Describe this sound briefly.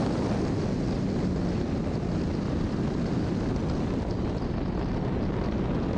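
Caterham 420R's Ford Duratec four-cylinder engine at racing speed, heard from the open cockpit with heavy wind noise on the camera microphone.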